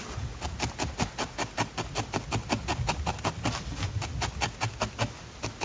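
Felting needle stabbing repeatedly into a ball of white wool over a felting pad: faint, quick, evenly spaced pokes, about five a second, felting an added layer of wool onto the body.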